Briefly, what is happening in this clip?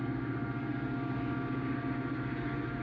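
NJ Transit push-pull train of Comet V coaches pulling away: its diesel locomotive running and its wheels rolling on the rails, fading steadily as it leaves.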